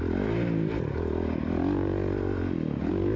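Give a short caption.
Motocross bike engine being ridden hard, its pitch climbing and dropping over and over as the throttle is opened and shut.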